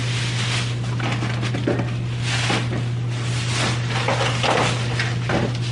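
Groceries being unpacked: a plastic grocery bag rustling and items being handled and set down, with a few short knocks, over a steady low hum.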